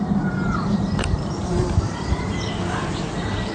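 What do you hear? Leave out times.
Wild birds chirping and calling on and off over steady low background noise.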